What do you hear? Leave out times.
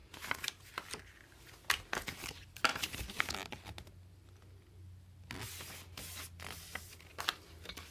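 Packaging being torn open and handled: ripping, crinkling and clicks that come in irregular bunches with short pauses between them.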